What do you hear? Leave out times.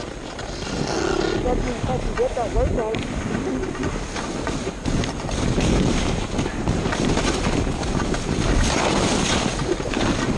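Skis sliding and scraping over snow on a downhill run.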